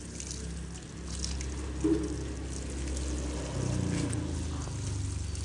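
Water showering from the rose of a metal watering can onto the potting soil and leaves of potted anthuriums, a steady splashing pour. There is one short thump about one and a half seconds in.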